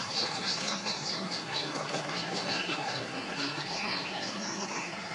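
Songbirds chirping and twittering in quick, high-pitched notes over a steady low background hum. The notes come thickest in the first half and again around the fifth second.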